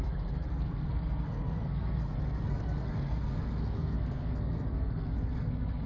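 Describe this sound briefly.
Kenworth semi-truck's diesel engine idling steadily, a low, even rumble.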